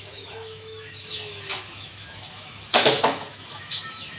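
Sugar glider chewing a piece of tomato close to the microphone: wet, clicky smacking sounds, loudest in a quick cluster about three seconds in, with a faint steady tone lasting about a second near the start.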